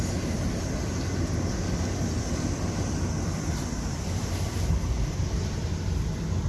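Car driving, a steady low rumble of engine, tyre and wind noise heard from inside the cabin.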